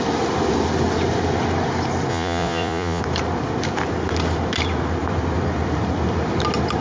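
Steady distant rumble and hiss of a twin-engine jet airliner's engines idling far down the runway, with outdoor air noise. A handful of sharp clicks and taps come from close by, about halfway through and again near the end.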